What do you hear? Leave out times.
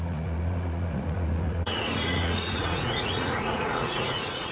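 Steel katana blade being ground.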